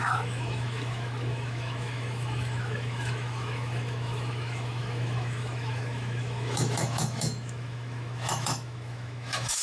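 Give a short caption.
Metal clinks and knocks of a utensil against a stainless-steel stockpot as boiling spaghetti noodles are stirred, ending in a quick run of taps.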